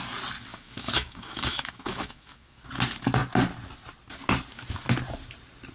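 Cardboard shipping box being opened with a utility knife: tape and cardboard tearing as the tape is slit and the flaps pulled apart, with several sharp cracks about two and a half to four and a half seconds in, and crinkling of kraft packing paper.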